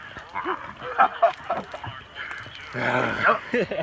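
Men's voices yelling and hooting in short, honk-like bursts, with a louder, longer yell about three seconds in.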